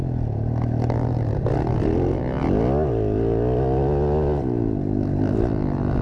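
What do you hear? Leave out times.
Dirt bike engine ridden hard around a motocross track, heard close up from onboard the bike: the revs rise and fall over and over with throttle and gear changes.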